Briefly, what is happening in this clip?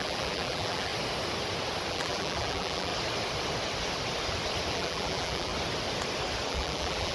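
River Ribble rushing over rocky rapids: a steady, even rush of fast water.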